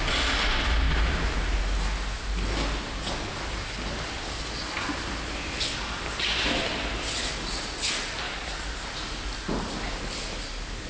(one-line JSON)
{"title": "St Josef, Hamm, Germany - last piece from the organ noon lock-down", "date": "2020-04-12 11:55:00", "description": "inside a few people dispersed across empty benches, last piece from the organ, the organist packs up and leaves… noon, lock-down...", "latitude": "51.67", "longitude": "7.80", "altitude": "65", "timezone": "Europe/Berlin"}